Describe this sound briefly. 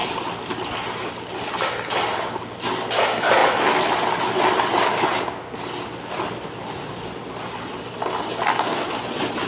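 Crisp fried ragi nachos rustling and clattering as a hand tosses and stirs them in a plastic tub, loudest in surges when the tub is shaken.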